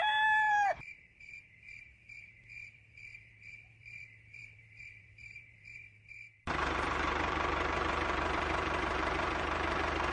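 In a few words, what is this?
rooster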